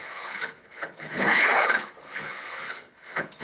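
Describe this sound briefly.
Handmade wooden dado plane cutting a groove across the grain of a clamped board: the blade scrapes through the wood in rasping strokes.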